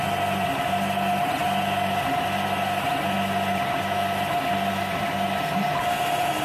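TronXY X1 3D printer running a print: the stepper motors whine in short, changing tones as the print head and bed move, over the steady hum of the cooling fan.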